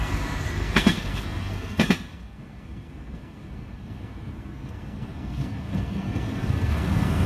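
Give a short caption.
Trains running past in several short clips.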